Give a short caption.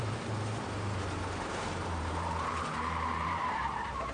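VW Rabbit race car's engine heard from inside the cabin, running hard through the gears with its pitch stepping up and down.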